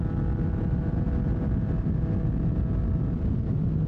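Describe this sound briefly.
Yamaha MT-09's inline three-cylinder engine breathing through a Yoshimura R55 slip-on exhaust, running steadily while riding, with wind noise on the microphone.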